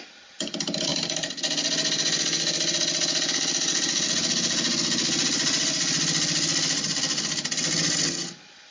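Gouge cutting the outside of a spinning green casuarina bowl blank on a wood lathe: a loud, rough, rapidly pulsing cutting noise that starts about half a second in and stops near the end, with a sharp click just before it.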